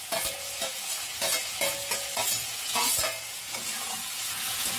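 Steel spatula clinking and scraping against a steel plate and a steel kadai while tomatoes are stirred into onion masala frying in oil, with a sizzle underneath. The clinks come in quick succession for about three seconds, then ease off, leaving a steady sizzle.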